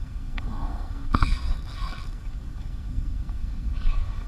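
Low wind rumble on the microphone and water lapping against a plastic kayak hull, with a short hissing rush about one and a half seconds in and a few brief squeaks near the start.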